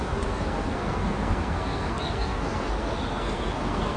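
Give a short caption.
Outdoor background rumble.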